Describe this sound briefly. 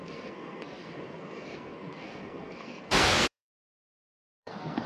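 Steady outdoor rushing noise of water and wind on the microphone.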